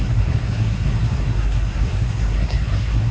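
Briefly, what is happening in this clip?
Steady low rumble of a tuk-tuk's motorcycle engine and surrounding traffic on a wet street, heard from the open carriage.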